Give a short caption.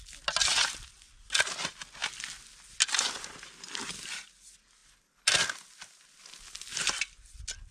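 A steel shovel digging and scraping into dry, stony soil.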